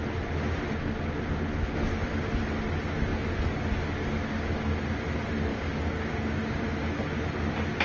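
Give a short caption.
Steady low hum of kitchen background noise.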